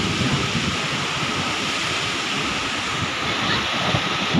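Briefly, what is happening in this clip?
Heavy rain and strong wind of a nor'wester (Kalbaisakhi) thunderstorm: a steady hiss of rain.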